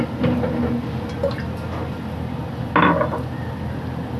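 An aluminium pot of sugar and water knocks lightly a few times, then clanks down onto the gas stove's burner grate about three seconds in. Underneath runs the steady sizzle of dough sweets deep-frying in oil.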